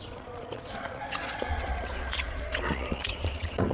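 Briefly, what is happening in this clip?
Eating sounds: a metal spoon clicking against a small ceramic bowl, with chewing of a soft food.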